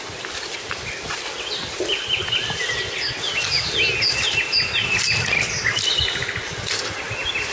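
Songbirds singing, a steady run of short chirps and whistled notes over a low outdoor background hush, with a few faint clicks in the second half.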